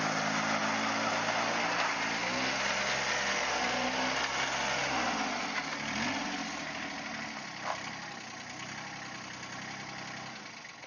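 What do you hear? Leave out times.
Engine of a Kubota CF-2200 eight-wheeled mini dumper running as the machine drives about, its pitch rising and falling with the throttle.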